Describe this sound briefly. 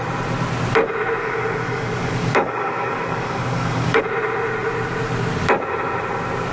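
Metronome beating out the minute of silence.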